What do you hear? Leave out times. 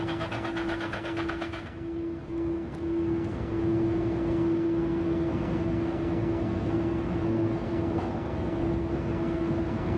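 A 2003 Kawasaki ZR-7 (ZR750) air-cooled inline-four engine running steadily at idle.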